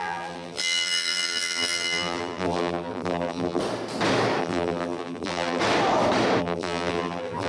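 A wrestling ring bell rung rapidly for about a second and a half, signalling the start of the match. Then loud thuds of wrestlers brawling on the ring, coming in several heavy stretches.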